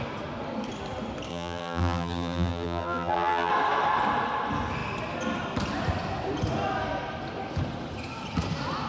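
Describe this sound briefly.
Indoor volleyball play in a large echoing hall.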